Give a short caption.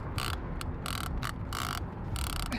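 Heavy 50-wide conventional fishing reel working under the load of a hooked shark: a fast, uneven ratcheting clatter from the reel's mechanism.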